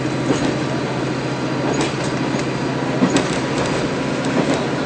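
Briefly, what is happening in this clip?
Cabin sound of a diesel railcar running along the line: a steady engine and rolling drone, with scattered clicks as the wheels pass rail joints.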